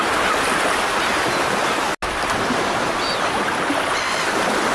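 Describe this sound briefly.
Sea water washing and surging against a rocky shore, with wind rumbling on the microphone; the wash swells and eases.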